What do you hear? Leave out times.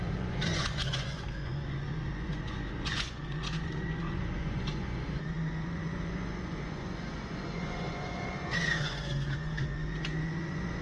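Electric juicer's motor running as it juices chunks of watermelon: a steady motor hum that wavers a little with the load, with a few sharp knocks as pieces go through.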